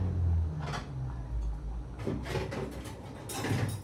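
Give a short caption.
Cooking utensils knocking and scraping against a cooking pot, in a few short bursts of clatter.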